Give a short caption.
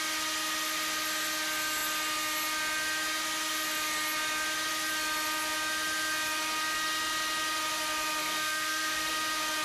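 Hand-held power-carving mini grinder with a foam-backed sanding pad running steadily while sanding the hollow of a wooden bowl: a constant high motor whine over the hiss of abrasive on wood.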